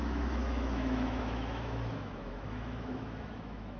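Street traffic: a motor vehicle's low rumble passing close by, fading from about halfway through.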